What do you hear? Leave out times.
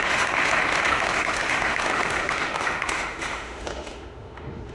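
Audience applauding.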